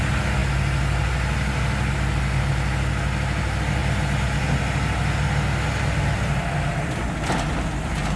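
Diesel engine of an AM General military vehicle running steadily as it drives slowly, heard from inside the cab as a continuous low drone. The drone eases slightly in the last couple of seconds, with a few faint clicks or rattles.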